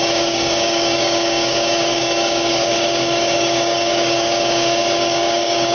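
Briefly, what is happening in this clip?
Small electric kitchen appliance motor running continuously at high speed with a steady whine.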